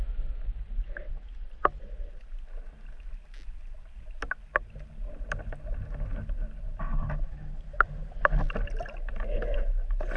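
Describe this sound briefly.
Sound picked up by a camera under water among water plants.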